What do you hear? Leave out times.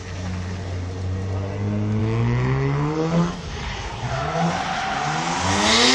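Mazda RX-7's rotary engine revving up in repeated rising sweeps as the car drifts.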